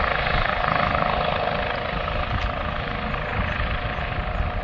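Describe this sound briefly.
Low-flying RAF training helicopters: steady rotor and engine noise with a constant whine running through it, over wind rumbling on the microphone.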